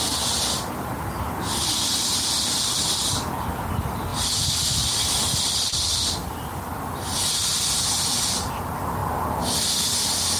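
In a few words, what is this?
inflatable valve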